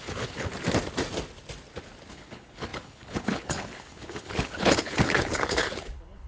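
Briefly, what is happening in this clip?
Dry leaves and twigs crunching and crackling irregularly under a loaded touring bicycle on a forest path.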